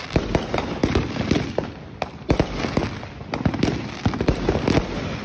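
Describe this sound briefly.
Fireworks going off in quick succession.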